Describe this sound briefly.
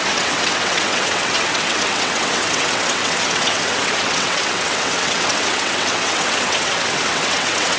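Heavy rain pouring steadily, a dense, even hiss of drops falling on the ground and vegetation.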